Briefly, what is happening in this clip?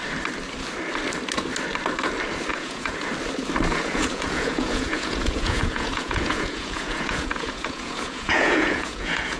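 Rockrider AM 100S mountain bike riding over a rough forest trail: tyres rolling on dirt and stones.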